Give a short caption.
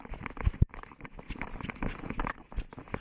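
Irregular crunching and crackling from a small dog, a Schipperke, moving over gravel and dry brush, heard close up through a camera strapped to its chest: paws scuffing stones and the mount knocking.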